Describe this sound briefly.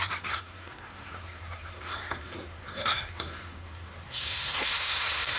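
Bread omelette frying in an oiled iron pan, with a spoon and spatula now and then tapping and scraping the pan over a low steady hum.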